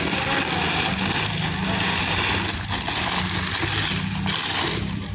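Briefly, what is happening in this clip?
Tissue paper crinkling and rustling as hands unfold it inside a cardboard shoebox.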